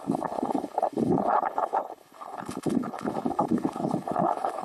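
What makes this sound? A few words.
footsteps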